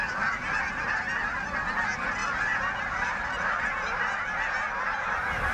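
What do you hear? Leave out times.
A large flock of Canada geese calling all at once, a dense steady din of many overlapping honks.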